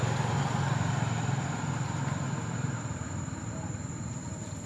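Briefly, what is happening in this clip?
Steady high-pitched insect drone from crickets or cicadas.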